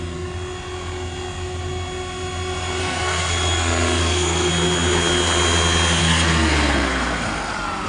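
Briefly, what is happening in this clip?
Compass Atom 500 electric RC helicopter flying.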